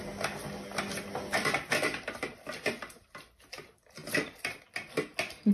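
XL bully dog eating from a stainless steel bowl in a raised metal stand: irregular clicks and clatters of chewing and licking and of the bowl knocking in its frame. A low steady hum stops about one and a half seconds in.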